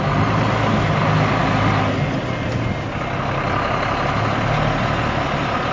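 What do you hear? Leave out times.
Cummins M11 10.8 L inline-six turbo diesel of a 1999 Volvo VNL semi truck running.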